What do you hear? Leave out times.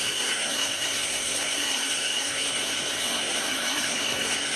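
Metal lathe running with a hand file held against a spinning cast locomotive wheel: a steady high scraping hiss over the machine's hum.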